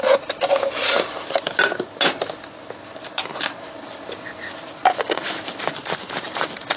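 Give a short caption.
Plastic oil bottle and jug being handled: scattered knocks and clicks.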